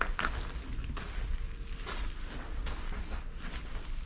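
Footsteps on a debris-covered floor: a series of short, irregular steps.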